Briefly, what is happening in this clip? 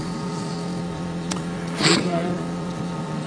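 Steady electrical mains hum from the hall's sound system.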